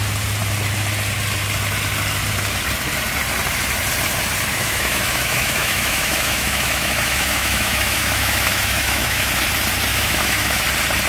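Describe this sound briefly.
Water pouring from a backyard waterfall spillway in a sheet onto gravel.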